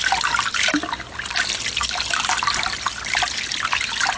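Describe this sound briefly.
Water trickling from a garden hose into a plastic basin and splashing as hands wash tomatoes, onions and cucumbers in it: a steady patter of small splashes and drips.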